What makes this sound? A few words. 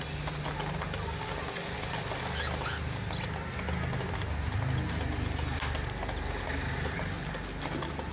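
budgie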